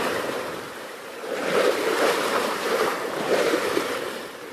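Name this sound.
ocean waves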